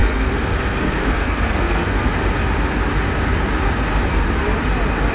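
Steady, loud mechanical din of tea-processing machinery running, a metal drum and conveyor line, with a strong low rumble. The sound drops out for an instant right at the start.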